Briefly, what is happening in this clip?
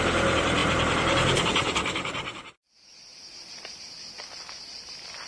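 A dog panting rhythmically over the rumble of a moving vehicle.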